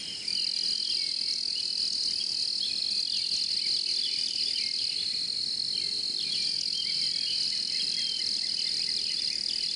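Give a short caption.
Chorus of crickets and other insects.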